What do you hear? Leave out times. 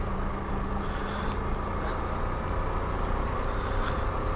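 Motorcycle engine running at a steady cruise while riding, with heavy wind rumble on the microphone.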